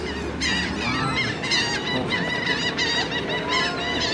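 A flock of gulls squawking, many short overlapping cries all through.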